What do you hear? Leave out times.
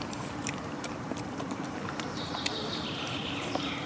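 Cats eating wet food from plastic tubs: irregular small clicks and smacks of chewing and lapping over a steady background noise.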